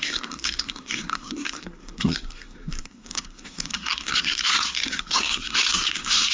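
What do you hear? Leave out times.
A Pomsky puppy chewing crunchy Cheetos Paws cheese puffs.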